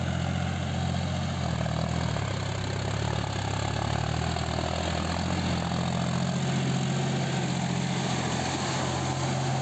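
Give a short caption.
John Deere tractor's diesel engine running steadily under load while it pulls a rotary tiller through flooded paddy mud.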